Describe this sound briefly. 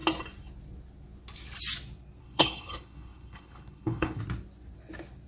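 Clinks and knocks of a metal fluted tube cake pan and utensils being handled while the pan is greased with butter: a string of separate sharp taps.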